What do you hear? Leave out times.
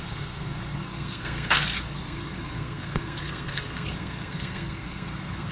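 Budgerigar in a wire cage.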